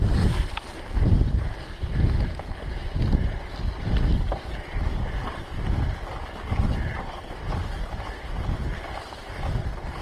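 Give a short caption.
Wind buffeting the microphone of a camera on a moving mountain bike, in irregular low gusts, with a few light clicks and rattles from the bike on the trail.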